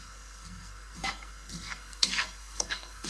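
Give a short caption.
Black plastic spatula scraping and stirring chopped onions around a wok (karahi) in a little hot oil: a series of short, irregular scrapes, the first with a dull knock against the pan, over a faint sizzle of the onions just starting to fry.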